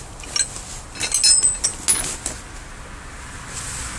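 Metal tools clinking against each other in a bag as it is rummaged through: scattered light clicks, a cluster of ringing clinks about one and a half seconds in and another just after two seconds.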